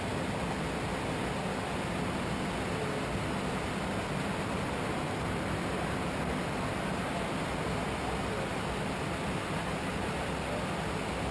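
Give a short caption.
Steady rushing cabin noise in a private jet's cockpit in cruise at 31,000 feet, with a faint low hum underneath.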